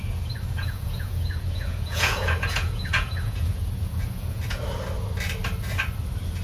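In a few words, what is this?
bird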